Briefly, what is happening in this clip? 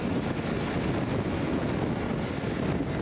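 Steady wind rush over the microphone while riding, mixed with a continuous rumble from the moving vehicle and its tyres on the road.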